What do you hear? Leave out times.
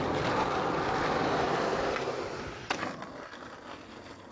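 Skateboard wheels rolling over pavement in several runs, broken by sharp wooden clacks of the tail popping and the board landing.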